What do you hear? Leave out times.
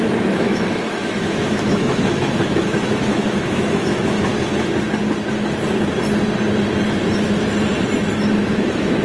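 Freight train of covered hopper cars rolling past, a steady rumble and clatter of steel wheels on rail.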